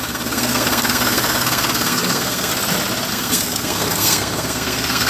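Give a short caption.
Mahindra Supro mini truck engine idling steadily.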